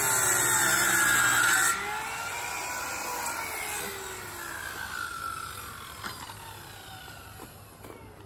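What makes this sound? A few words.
circular saw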